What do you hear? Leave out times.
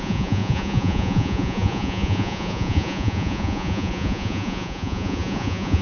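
A steady low drone of a motor, with a few faint clicks over it.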